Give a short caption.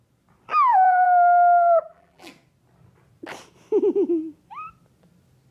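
Puppy howling: a short rising yelp.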